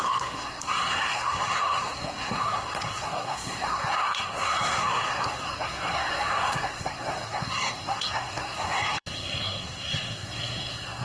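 Chickens clucking in short repeated calls, with a few sharp clinks of a metal fork against a stainless-steel mixing bowl.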